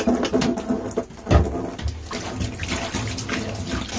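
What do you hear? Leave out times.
Hands scrubbing and turning a wet, soapy cardboard box in a bathtub: faint rubbing with scattered small knocks and taps as the box is handled.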